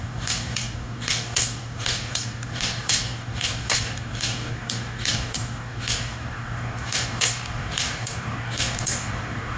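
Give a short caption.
CYMA CM041 MP5 airsoft electric gun fired on semi-auto.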